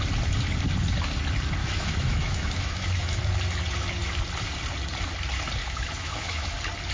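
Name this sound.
water splashing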